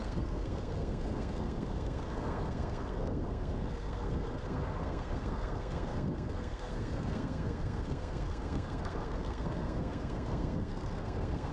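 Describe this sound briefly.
Wind rushing over a GoPro's microphone on a moving road bike: a steady low rumble.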